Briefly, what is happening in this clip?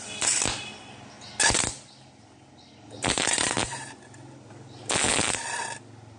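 Wire-feed (MIG) welder tack-welding a steel bushing onto a tube suspension arm.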